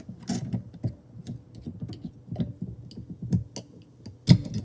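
Small screwdriver clicking and scraping against the steel retainer tabs and retainer ring of a Can-Am Smart-Lock front differential carrier as the ring is worked loose. A quick run of light metallic clicks, with one louder clank about four and a half seconds in.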